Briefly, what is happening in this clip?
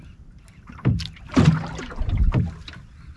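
Water slapping and knocking irregularly against the hull of a small outrigger boat (bangka) rocking at sea.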